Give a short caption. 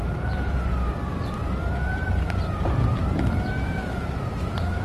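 A wailing siren.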